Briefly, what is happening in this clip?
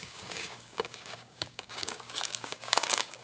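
Shiny wrapping paper of a cookie pack crinkling and tearing as it is unwrapped by hand, with a thin plastic cookie tray crackling as it is pulled out.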